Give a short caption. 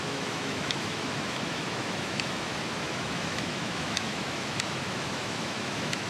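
Kitchen knife slicing a red onion.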